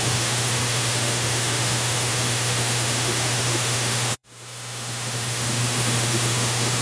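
Steady hiss with a constant low hum from a wildlife nest camera's live-stream microphone. It cuts out abruptly about four seconds in and fades back up over a second or two.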